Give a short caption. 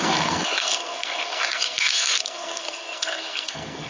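Skateboard wheels rolling on concrete, with many sharp clacks of the board striking the ground, scattered irregularly.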